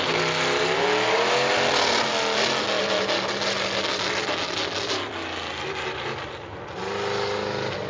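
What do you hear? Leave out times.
Square-body Chevrolet mega mud truck's engine running hard under load. Its pitch climbs and drops again and again as the truck shifts through its gears.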